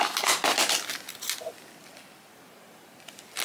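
Small plastic items being handled: crinkling and clicking of a card of plastic hair clips and a little plastic container, a quick flurry of clicks for about two seconds, a short pause, then more clicks near the end.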